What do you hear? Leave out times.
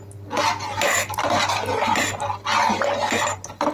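A metal ladle stirring in a pot of dal, scraping and clinking against the pot's sides in bursts.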